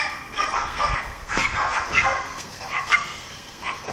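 An animal calling in short, sharp, repeated yaps, two or three a second, with a low bump about a second in.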